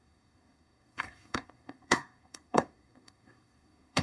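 Plastic DVD case being handled and closed: a run of about seven sharp clicks and knocks, the loudest about two seconds in, after a second of near quiet.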